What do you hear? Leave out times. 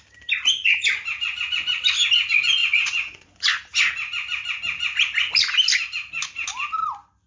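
White-rumped shama (murai batu) singing: long runs of rapid, chattering trills mixed with rising and falling whistled notes.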